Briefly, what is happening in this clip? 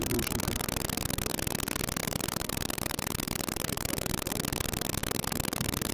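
Dense, steady din of a large outdoor crowd, heard through a poor-quality, noisy recording.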